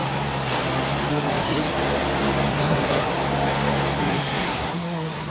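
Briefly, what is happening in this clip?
Robot vacuum cleaner running, a steady whir from its suction fan and brushes over a low hum.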